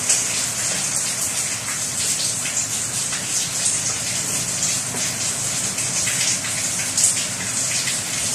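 Steady rain: a dense, even crackling hiss of drops falling on a surface.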